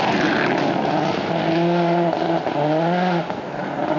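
Rally car engine at full throttle passing at speed, over a wash of tyre and road noise. The engine note holds, then rises in pitch and breaks off a couple of times, as at gear changes.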